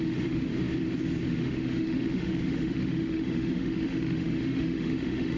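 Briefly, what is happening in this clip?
Cabin noise of a Boeing 787-8 taxiing: a steady low hum from its GEnx engines at taxi power, with a rushing hiss.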